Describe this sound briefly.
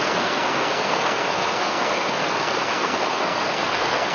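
Rocky stream cascading over boulders in white water: a steady rush of water.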